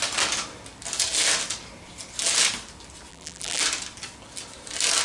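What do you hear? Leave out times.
Pages of a Bible being leafed through by hand.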